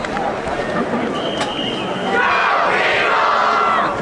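Stadium crowd murmuring, with a high steady tone lasting about a second, then many voices shouting and cheering together, louder, for the last second and a half.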